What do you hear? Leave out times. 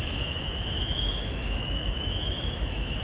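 Frog chorus of spring peepers and western chorus frogs: many high, rising peeps overlapping into a steady din, with a low rumble underneath.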